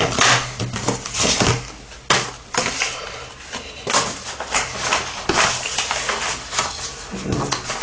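Hands handling a plastic credit-card folding knife and its case: irregular clicks, taps and rustles, the sharpest click about half a second in.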